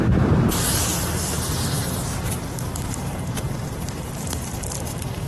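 Iron oxide–aluminium thermite burning: a steady high hiss with scattered crackles from about half a second in. A single sharp click comes just before.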